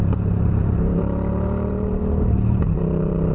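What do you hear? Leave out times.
Yamaha XSR700's parallel-twin engine heard from the rider's seat while riding.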